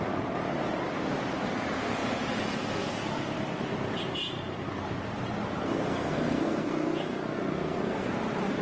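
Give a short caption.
Steady street noise, mostly road traffic going by.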